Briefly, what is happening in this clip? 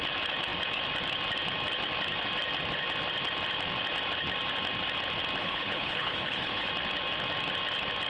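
Paper napkin converting machine and its BPA vacuum pump running steadily: a constant loud mechanical drone with a steady whine over it.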